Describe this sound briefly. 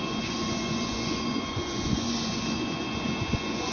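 Meitetsu 2200-series electric train pulling into a station.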